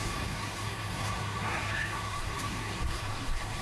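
A steady low hum fills the room, with a couple of knocks about three seconds in and a sharp click near the end as items are moved about while searching.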